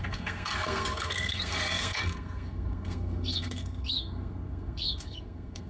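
Plastic basket drawer of a Power XL Vortex air fryer being handled and slid against the fryer body, with a rattling scrape lasting about a second and a half. After it come three short, falling bird chirps.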